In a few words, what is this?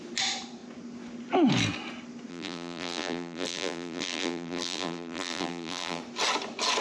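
ratchet wrench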